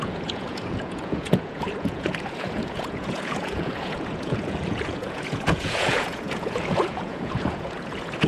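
Sea water lapping and sloshing against a kayak hull, with frequent small knocks and clicks. The water noise swells briefly about six seconds in.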